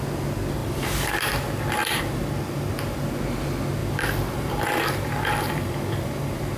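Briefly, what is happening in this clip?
Pink plastic tumbler cat toy rocking after being tapped, its small plastic balls clicking and clattering around the track inside.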